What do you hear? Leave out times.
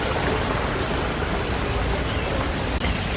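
Steady rushing and trickling of a small spring-fed stream running through a stone-lined channel and over a little rock waterfall.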